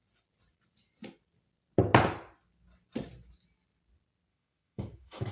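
A few knocks and thunks of objects being handled. The loudest comes about one and a half seconds in, another follows a second later, and a cluster of lighter knocks comes near the end.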